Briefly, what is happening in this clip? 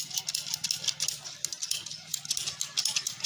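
Ratcheting PVC pipe cutter clicking as its handles are squeezed and its blade works through a white PVC pipe.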